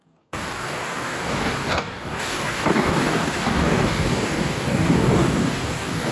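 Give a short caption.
Heavy rain pouring down in a thunderstorm, with low rolling thunder swelling under the rain noise.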